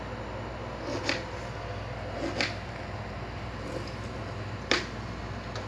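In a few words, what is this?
gas burner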